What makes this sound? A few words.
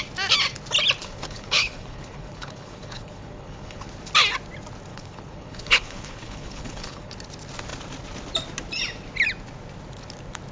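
galah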